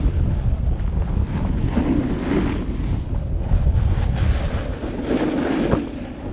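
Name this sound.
snowboard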